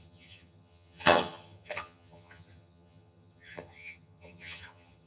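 A whole raw chicken being turned over on a cutting board: two sharp knocks with a brief clink, the loudest about a second in, then softer handling and shuffling sounds.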